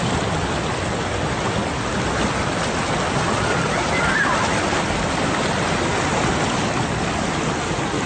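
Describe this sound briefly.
Whitewater rapids of a mountain creek rushing steadily, with a few brief faint higher sounds over the water.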